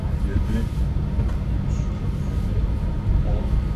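Steady low rumble of a railway sleeper carriage, with faint voices in the background.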